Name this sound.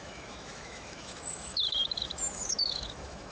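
birds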